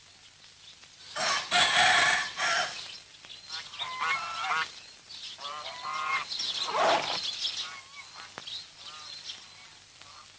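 Farmyard fowl calling at daybreak: a rooster crowing and geese honking, in several calls over a few seconds, the loudest about one and a half seconds in.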